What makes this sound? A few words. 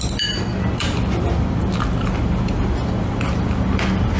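chopsticks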